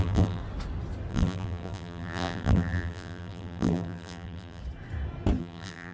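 Punches and kicks landing on a homemade punching bag, a stuffed cloth sack hung against a wall: about six sharp thuds at uneven spacing.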